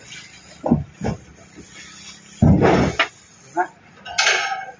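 A metal-framed plywood work table being handled and moved: a couple of short knocks, then one louder scraping bang about two and a half seconds in.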